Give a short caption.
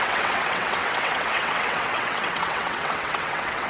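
Audience applauding at the close of a karate kata performance.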